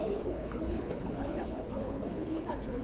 Maastricht, Pays-Bas - Commercial street
People walking quietly in the very commercial street of Maastricht.